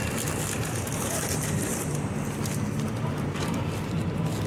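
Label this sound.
plastic bag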